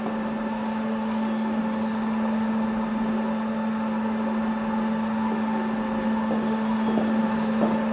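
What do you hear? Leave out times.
Plus Mill S5 five-axis dental milling machine running steadily as its spindle and bur mill a zirconia disc.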